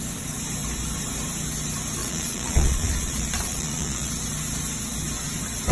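Steady low hum of a bathroom exhaust fan, with two dull thumps about three seconds apart.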